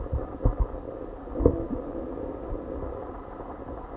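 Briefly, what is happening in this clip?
Steady background rumble with a few low knocks.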